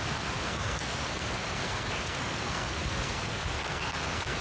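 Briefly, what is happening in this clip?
Steady outdoor background hiss, spread evenly from low to high pitches, with a few faint clicks scattered through it.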